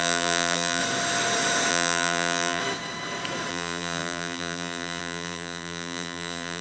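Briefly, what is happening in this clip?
Diesel multiple unit running steadily at the platform, a steady engine noise with a high whine.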